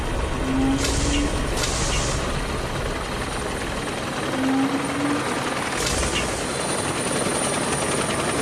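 Auto-rickshaw rigged as a helicopter, its engine and fan rotor running in a steady, noisy din. A few sharp knocks and two short rising tones sound over it.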